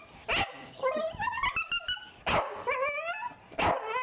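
Staffordshire Bull Terrier barking three times, with whining, yowling moans between the sharp barks that bend up and down in pitch: begging for food held out to it.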